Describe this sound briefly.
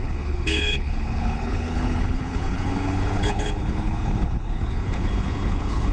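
BMW boxer-twin motorcycle riding uphill.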